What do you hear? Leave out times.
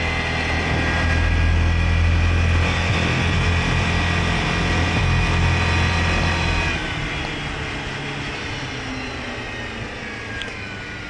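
Four-wheeler (ATV) engine running on the move, its pitch rising and falling with changes of speed.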